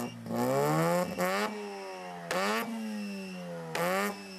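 Carbureted Mazda FB RX-7 rotary engine being revved at the exhaust. One rev is held for about a second and a half, then there are two quick throttle blips, and it drops back to idle near the end.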